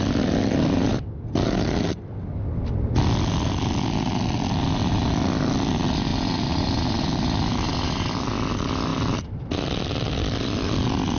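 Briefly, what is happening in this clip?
Pneumatic needle scaler running against steel, chipping rust and old weld off a trailer frame, in long steady stretches with several short breaks where it stops and restarts.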